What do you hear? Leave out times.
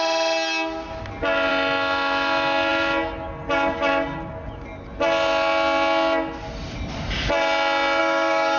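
Freight diesel locomotive air horns sounding a series of long and short chord blasts, several notes at once. Engine and rail rumble lie beneath.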